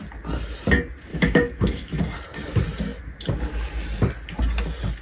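Eating sounds: wet chewing and lip-smacking, with fingers mixing rice and curry on metal plates. A cluster of louder smacks comes about 0.5 to 1.5 seconds in.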